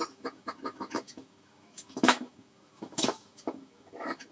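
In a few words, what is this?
scissors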